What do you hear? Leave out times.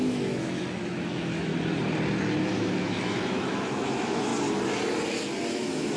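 A pack of short-track stock cars racing around an oval, several engines running at once at full throttle, their pitches rising and falling as the cars pass and go into and out of the turns.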